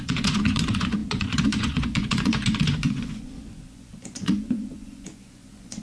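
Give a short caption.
Fast typing on a computer keyboard.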